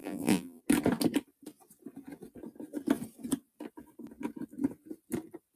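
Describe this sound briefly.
A rhinestone-decorated purse being handled close to the microphone: it is turned over and its flap opened, giving a series of sharp clicks and knocks from its handles and hardware over soft rubbing.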